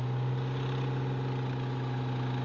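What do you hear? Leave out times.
Diesel engine of a 6x6 trial truck.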